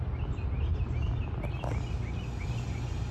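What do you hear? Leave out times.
New Jersey Transit electric multiple-unit commuter train approaching slowly: a steady low rumble.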